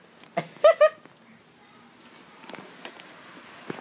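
Two short, high-pitched vocal calls about a second in, followed by faint room noise with a few light taps.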